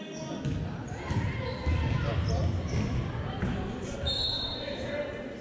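Gymnasium sound of a basketball game in play: a basketball bouncing on the hardwood under the voices of players and spectators, echoing in the hall. About four seconds in, a short high referee's whistle stops play.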